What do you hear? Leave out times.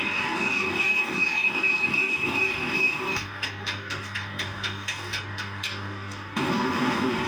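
Large metal-working lathe running while its cutting tool turns a long metal bar.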